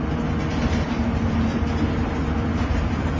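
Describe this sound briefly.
Bus engine running.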